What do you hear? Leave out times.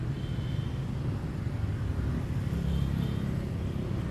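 Evening street traffic, mostly motorbikes with some cars, passing close by as a steady low engine rumble, with short high-pitched sounds scattered through it.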